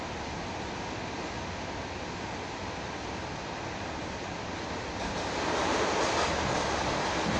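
Steady running noise of an electric commuter train heard from inside the carriage. About four and a half seconds in it grows louder and brighter as another train passes close by on the adjacent track.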